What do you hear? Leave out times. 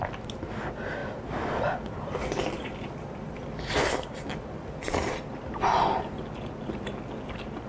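Close-miked eating of chicken noodle soup: wet chewing of soft noodles and chicken, with several louder slurps of noodles.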